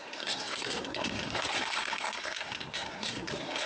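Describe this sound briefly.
Electric mountain bike riding down a dirt forest trail: tyres crunching over dirt and rocks, with a constant clatter of chain and frame rattling.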